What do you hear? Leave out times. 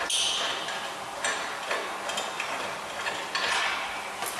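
Hand ratchet clicking in short runs as it unscrews a brake caliper bracket bolt.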